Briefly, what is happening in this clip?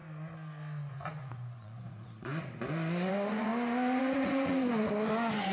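Rally UTVs on a gravel stage, their engines revving up and down over and over as the drivers come on and off the throttle while approaching and passing.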